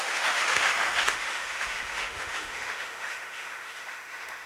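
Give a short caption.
Audience applauding.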